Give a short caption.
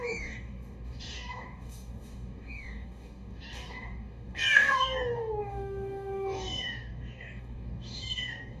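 Cat meowing.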